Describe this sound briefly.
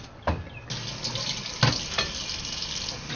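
A few faint scattered knocks and shuffles.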